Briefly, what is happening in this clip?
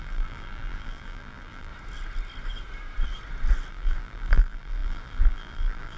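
Wind buffeting the microphone in gusts.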